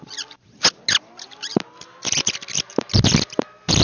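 Fast-forwarded in-car audio, sped up several times over, turning it high-pitched and chattering: quick squeaks and clicks over a car engine whose whine climbs steadily in pitch through the second half, as the car accelerates.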